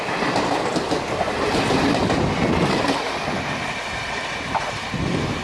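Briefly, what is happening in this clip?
Indian Railways WAP-4 electric locomotive hauling an express past at speed.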